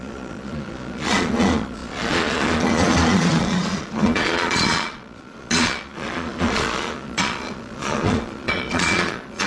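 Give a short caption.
Electric arc welder laying tack welds on square steel tubing.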